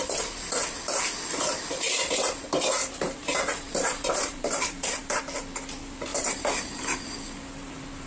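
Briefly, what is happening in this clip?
Steel ladle scraping and clinking against an aluminium pot as sticky caramelized sugar-coated noodles are scraped out into a steel bowl: irregular clinks and scrapes.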